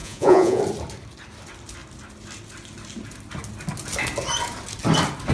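A dog barks once, loudly, about half a second in, followed by softer, shorter sounds near the end.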